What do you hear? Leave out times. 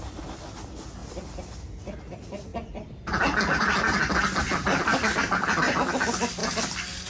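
Yard chickens clucking, with many short calls one after another.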